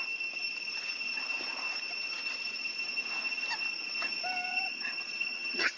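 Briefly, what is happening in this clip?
A steady, high-pitched insect drone in tropical grassland, with scattered small rustles and clicks.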